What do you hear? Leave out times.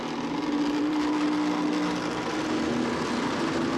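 Lionel O-gauge Alco diesel toy train running on track.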